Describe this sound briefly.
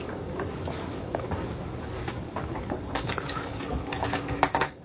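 Handling noise from a power cord and plug being worked on a countertop: scattered clicks and knocks over a steady rushing background.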